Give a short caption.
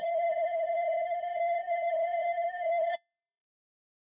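Two-tone sequential fire department paging tone.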